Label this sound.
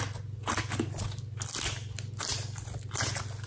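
slime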